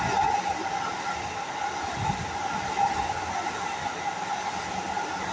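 Keisei 3100 series electric commuter train passing through without stopping, its wheels running over the rails with a steady whine. Loudest at first, then fading slowly as the last cars go by.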